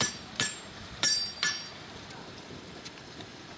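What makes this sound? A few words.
strikes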